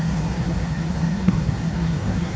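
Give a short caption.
A steady low mechanical hum, like an engine idling, with a few faint clicks.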